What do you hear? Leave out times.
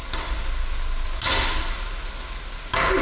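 A football being struck by players' feet, chests and heads in a footvolley rally.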